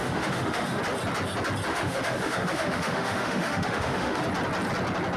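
A large ensemble of chenda drums beaten with sticks, playing a loud, fast, dense unbroken rhythm (chenda melam).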